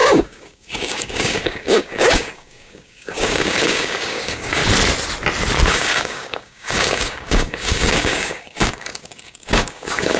me playing with and unzipping a woven nylon bag(at least i think its nylon). i unzip and zip the bag a few times in this sound. this was recorded at my desk.